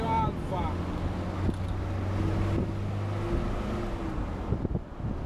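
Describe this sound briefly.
The 1.6-litre twin-cam four-cylinder engine of a 1972 Alfa Romeo Spider Duetto under way, heard from the open cockpit with wind buffeting the microphone.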